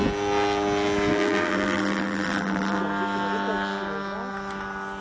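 A small aircraft engine droning at a steady pitch, slowly fading.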